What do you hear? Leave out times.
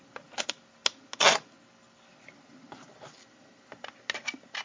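Clicks and light knocks of RC helicopter rotor blades being fitted onto a plastic blade balancer.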